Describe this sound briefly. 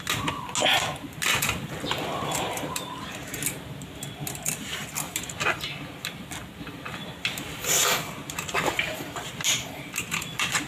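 Pliers working electrical wire: irregular light clicks and scrapes of the metal jaws gripping and twisting the wire, with a few louder clicks.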